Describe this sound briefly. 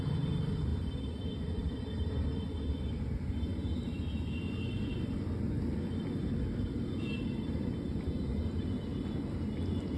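Roadside street noise with passing traffic and repeated short vehicle horn toots.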